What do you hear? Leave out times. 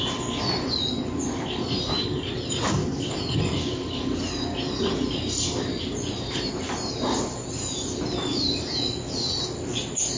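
Small songbirds chirping and twittering around a fruit feeder: many short, high chirps keep coming.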